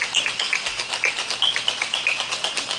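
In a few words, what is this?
cocktail shaker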